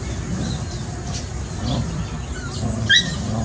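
Puppies playing rough in hay, with one short, high-pitched yelp about three seconds in. Small birds chirp faintly in the background.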